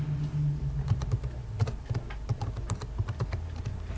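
Typing on a computer keyboard: a quick, irregular run of key clicks as a word is typed, starting about a second in, over a low steady hum in the first second.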